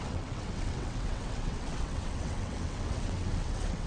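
Steady wind rush buffeting the microphone over churning water, heard from aboard a boat underway.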